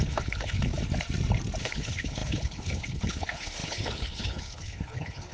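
Water poured from a container splashing and trickling into a large aluminium pot of raw meat pieces, with hands sloshing and rubbing the meat as it is rinsed; a steady pour broken by many small irregular splashes.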